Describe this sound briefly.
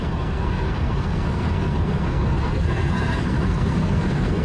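Union Pacific coal train's hopper cars rolling past: a steady, loud rumble and clatter of steel wheels on rail.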